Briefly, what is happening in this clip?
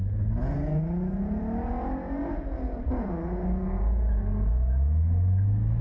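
MGB GT's four-cylinder engine heard from inside the cabin, running at low revs in slow traffic.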